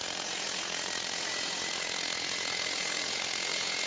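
Harbor Freight Central Pneumatic medium-barrel air hammer running flat out at 90 psi with the trigger held, hammering rapidly and steadily against a steel test fixture. It cuts off abruptly at the very end.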